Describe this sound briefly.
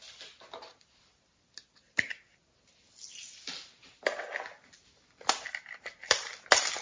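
Small plastic containers being handled and opened: scattered sharp clicks, snaps and short crackles, with quiet gaps between them.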